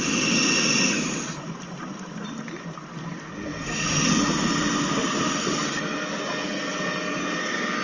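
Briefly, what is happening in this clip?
Scuba breathing through a demand regulator underwater: a hiss on each inhale.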